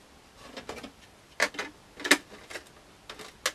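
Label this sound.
rotary tool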